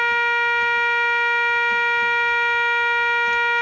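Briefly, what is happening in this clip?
Ruffatti pipe organ's trumpet reed pipes sounding one bright, steady held note.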